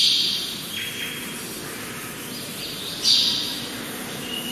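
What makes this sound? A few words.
board eraser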